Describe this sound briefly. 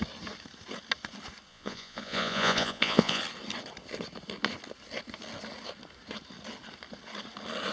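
Ice skate blades scraping and carving across natural lake ice.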